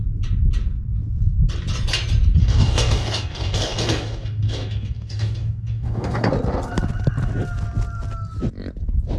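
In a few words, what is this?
bird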